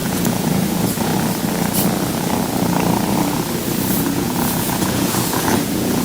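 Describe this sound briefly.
Grey tabby kitten purring softly and steadily while its fur is rubbed with a soft toothbrush, a sign it is content.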